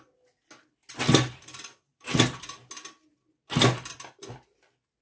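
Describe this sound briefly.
Small two-stroke engine cranked by hand with its recoil starter, about six separate pulls each making a short burst; it is being fed hydrogen gas from a homemade cell.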